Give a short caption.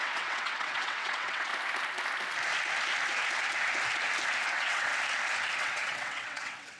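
Audience applauding.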